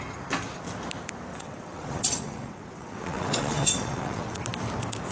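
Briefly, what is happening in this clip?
Steel rigging chain clinking.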